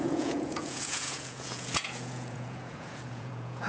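Rustling and handling noise, with one sharp click about halfway through and a faint steady low hum that starts about a second in.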